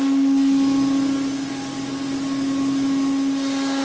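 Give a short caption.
Omnitech CNC router spindle running at a steady high whine while the bit cuts parts out of a white-faced cabinet panel, over a constant rushing noise.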